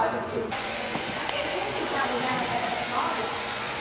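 Steady hiss of background noise that starts suddenly about a second in, with faint distant voices.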